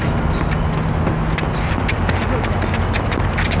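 Tennis ball struck by rackets and bouncing on a hard court: a few sharp, spaced-out knocks, the loudest a little over three seconds in.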